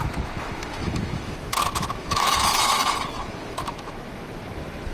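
A small plastic toy steam engine is handled and run over gritty pavement. Its wheels and body give a clattering whir for about a second and a half, starting about two seconds in, with a few light clicks before and after.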